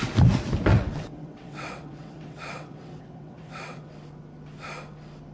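Scuffle of a struggle with several sharp thuds in the first second or so, then a person breathing hard, a gasping breath about once a second over a faint low hum.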